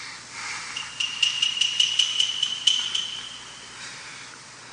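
A quick run of light clicks, about five a second for two seconds, over a thin high ringing tone that fades away.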